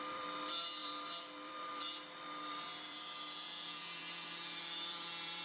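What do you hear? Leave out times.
MRS Ettrich SBR900 reel grinding machine running with a steady hum, its thin grinding wheel grinding the steel bedknife of a reel mower cutting unit.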